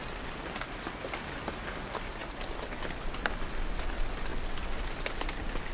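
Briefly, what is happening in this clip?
Heavy rain falling steadily with distinct drops, mixed with gusting wind.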